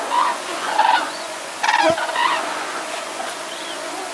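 Common cranes calling from a flock flying over at a distance: several faint trumpeting calls in the first couple of seconds, weaker and sparser after that.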